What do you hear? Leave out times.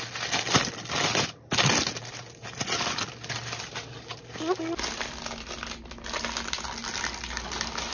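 White deli wrapping paper crinkling and rustling as a sandwich is unwrapped by hand.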